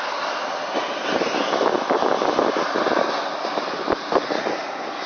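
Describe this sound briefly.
Boeing 777-200 jet engines running as the airliner turns on the runway to line up for takeoff: a steady rushing jet noise, with a few brief knocks.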